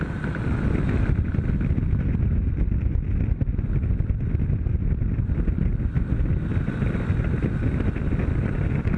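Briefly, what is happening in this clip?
Heavy wind buffeting on the microphone over the running engine of a Honda CB500 parallel-twin motorcycle at speed.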